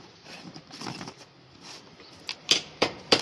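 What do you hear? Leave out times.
Plastic RO pre-filter housing lid being screwed onto its bowl by hand. A few scattered clicks and rustles come first.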